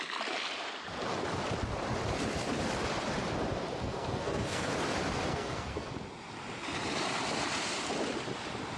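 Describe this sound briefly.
Strong wind buffeting the microphone over waves washing against the concrete bank of a reservoir, rising and falling in gusts.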